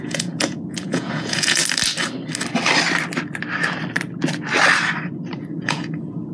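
Crackle slime made with beads being pressed and pulled by hand, giving sharp popping clicks and crackling bursts, the loudest about one and a half seconds in and again around two and a half and four and a half seconds in.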